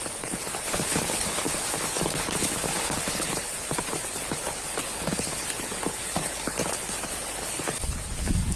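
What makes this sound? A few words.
rain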